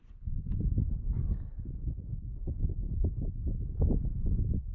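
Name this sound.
skis in snow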